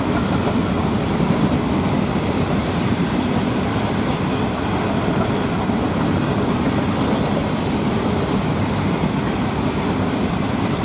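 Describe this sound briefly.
Freight train rolling past: a steady, even noise of wagon wheels running on the rails.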